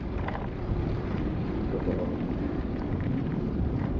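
Steady low rumble of wind buffeting the microphone of a camera on a moving bicycle, with the bike rolling along.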